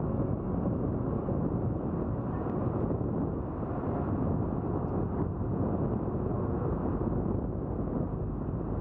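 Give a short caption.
Steady road and wind noise from a car driving, with no distinct engine tone, and some wind buffeting on the microphone.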